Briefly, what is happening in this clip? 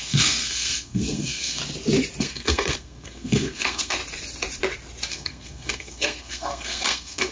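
Pokémon trading cards being handled: faint swishes of cards sliding off a stack and light clicks and taps as they are flicked and set down on a playmat, irregular throughout.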